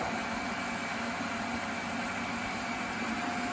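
Food processor motor running steadily at speed, its blade mixing thick cake batter while milk is added a little at a time to loosen it.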